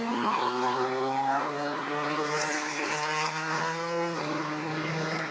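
Touring race car's engine accelerating hard out of a corner. Its pitch climbs, drops back and climbs again with the gear changes, then runs steadier near the end, over the hiss of tyres on a wet track.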